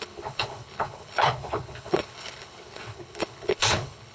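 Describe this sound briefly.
A few sharp metal clinks and knocks of a steel socket tool being worked onto the mainshaft nut of a Land Rover Series 3 gearbox.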